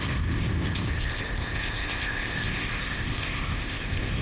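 Steady wind noise on the microphone and water rushing past the hull of a J30 sailboat under way, with a couple of faint clicks, the sharpest near the end.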